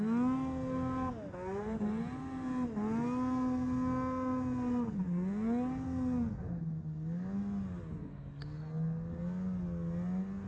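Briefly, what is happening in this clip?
Snowmobile engine running hard under load in deep snow.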